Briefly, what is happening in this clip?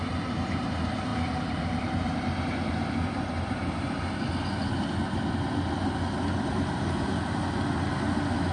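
Yanmar 850 rice combine harvester's diesel engine running steadily.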